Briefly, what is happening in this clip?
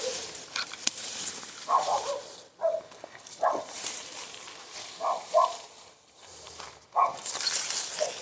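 A dog barking at intervals.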